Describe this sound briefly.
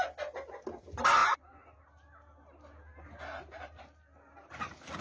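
Chickens clucking.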